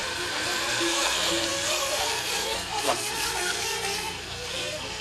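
Several nitro RC buggy engines whining high and revving up and down in overlapping, wavering pitches as the cars race around the track.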